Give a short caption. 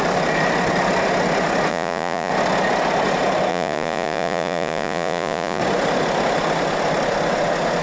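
BMW 7 Series engine running at idle as the car creeps forward at walking pace under Remote Control Parking, with no one inside.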